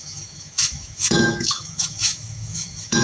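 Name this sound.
knife on glass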